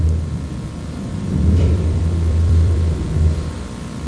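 A low rumble with no speech. It swells about one and a half seconds in and fades again near the end.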